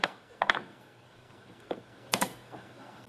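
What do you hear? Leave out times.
Pneumatic nail gun firing nails into wooden planks.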